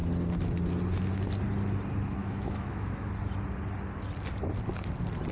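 Street traffic: a nearby motor vehicle's engine running with a steady low hum, with scattered light clicks over it.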